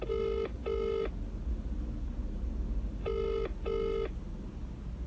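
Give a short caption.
Phone ringback tone of an outgoing call waiting to be answered, in the British double-ring pattern.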